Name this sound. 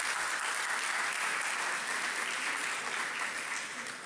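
applause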